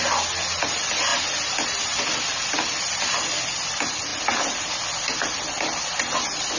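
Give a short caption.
Ground chili sambal with anchovies frying in oil in a wok, sizzling steadily, with scattered clicks and scrapes of a flat spatula stirring against the pan.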